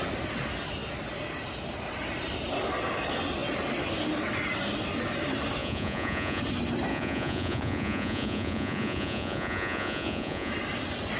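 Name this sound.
freight train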